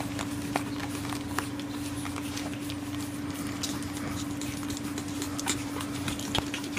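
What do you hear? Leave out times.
Pug puppies scuffling and wrestling on a padded fabric floor: scattered light taps, scratches and scrabbling of small paws and claws, over a steady low hum.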